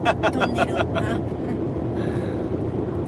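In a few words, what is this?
laughter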